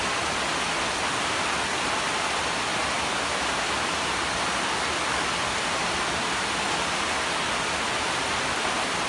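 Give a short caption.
Steady rain falling on leafy vines: an even, unbroken hiss with no separate drops, thunder or other events standing out.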